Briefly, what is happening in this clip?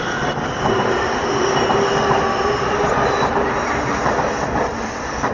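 Blue electric train passing close by on the elevated track: a steady rumble of wheels on rail with whining pitched tones and a few sharp clicks.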